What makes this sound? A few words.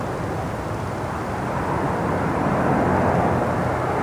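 airplane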